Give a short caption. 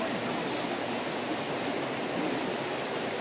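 Steady rushing of a small forest stream running over rocks.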